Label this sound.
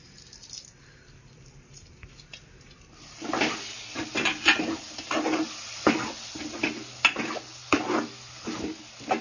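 stirring pot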